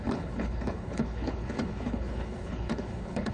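Irregular sharp clicks, a few a second, as a small threaded adapter is screwed by hand onto the end of a Brake Buddy braking unit's rod, over a low steady hum.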